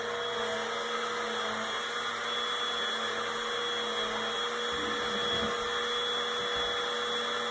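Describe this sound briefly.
Upright vacuum cleaner running steadily: a constant motor hum with a thin high whine over it.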